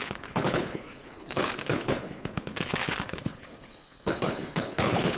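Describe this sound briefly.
Svea Fireworks 'Trippel Decker' consumer compound firework cake firing.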